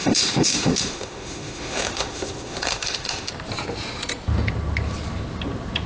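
Hand tools clicking on metal fuel-line fittings and hose clamps: a quick run of sharp clicks in the first second, then a few faint ticks. A low hum comes in about two-thirds of the way through.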